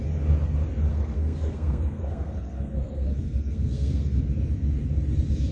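A steady low rumble, with a few faint scratchy strokes of a marker writing on a whiteboard about one and a half and three and a half seconds in.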